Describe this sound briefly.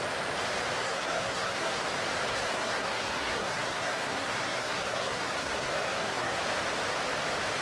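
Heavy rain falling steadily: a dense, even wash of rain noise that does not change in level.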